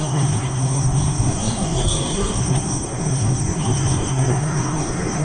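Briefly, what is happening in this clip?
Steady high-pitched insect chorus in a marsh at dusk, with scattered bird calls.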